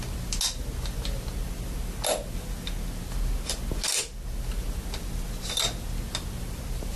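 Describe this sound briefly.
Sharp clicks and knocks of the parts of a Hilti powder-actuated nail gun being handled and fitted back together: about a dozen at irregular intervals as the piston and barrel assembly are slid and locked into place.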